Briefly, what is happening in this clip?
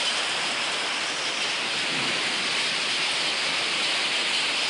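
Hailstorm: hail and heavy rain pelting down in a dense, steady, loud hiss, with a couple of faint low thuds.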